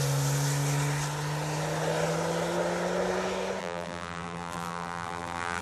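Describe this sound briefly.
Cars driven hard through a wet racetrack corner, passing one after another, each engine note rising as the car accelerates out of the bend.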